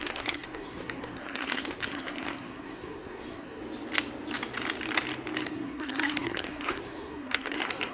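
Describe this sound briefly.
Baking parchment crinkling and rustling in irregular bursts as a loaf cake is lifted out of its tin by the paper lining.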